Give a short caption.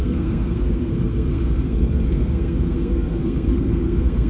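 Steady low rumble inside the cabin of a Boeing 737-800 taxiing after landing, its CFM56 engines at idle.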